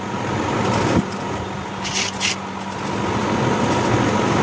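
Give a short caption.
Juki industrial sewing machine stitching piping onto a curved blouse neck piece in stop-start runs, louder while it sews, with the motor humming steadily in between. Several short sharp clicks come through.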